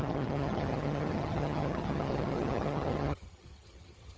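Loud rushing of muddy floodwater with wind noise on the microphone. About three seconds in it cuts off suddenly to a much quieter, steady hiss of heavy rain.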